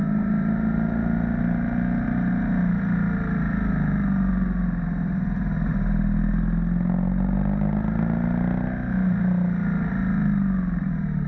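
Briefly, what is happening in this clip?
BMW R1200 boxer-twin motorcycle engine under way, repeatedly accelerating and easing off. Its pitch climbs and drops with gear changes and throttle, with sharp drops several times.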